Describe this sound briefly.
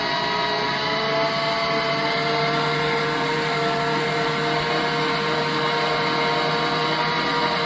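Michelangelo electric meat grinder running steadily, its motor whining, as split peas are pushed through it and ground.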